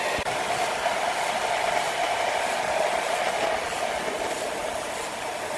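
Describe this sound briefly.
Horizontal band sawmill running.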